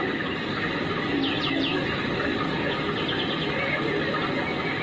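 Steady rushing noise like running water, with a few quick high chirps about one and a half seconds in.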